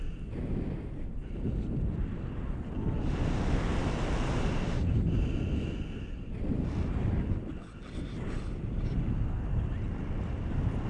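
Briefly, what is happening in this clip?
Wind buffeting the microphone of a camera on a tandem paraglider in flight: a loud, low rush that rises and falls.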